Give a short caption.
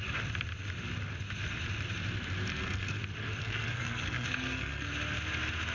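Dirt-track racing pickup truck's engine running hard at racing speed, heard on board, a loud steady drone with wind and track noise over it.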